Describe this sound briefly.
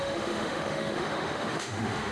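Rotational moulding machinery for plastic water tanks running.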